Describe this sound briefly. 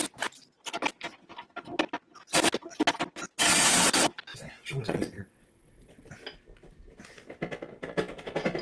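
Hand-tool work on a loose, spinning rivet nut in a steel dash panel as it is drilled out and a new one is set with a rivet-nut tool.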